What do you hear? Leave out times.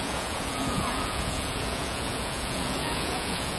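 Steady rushing outdoor background noise with no rhythm or strokes, with faint snatches of people's voices.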